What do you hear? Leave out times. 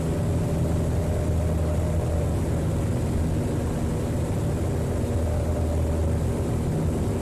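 A Jabiru LSA-55 light aircraft's engine and propeller, heard from inside the cockpit, droning steadily in flight.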